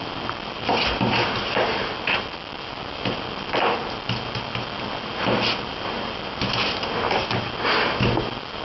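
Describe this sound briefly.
A sheet of white paper being handled and folded by hand on a tabletop.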